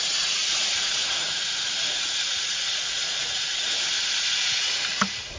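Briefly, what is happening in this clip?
Garden hose spray wand watering plants.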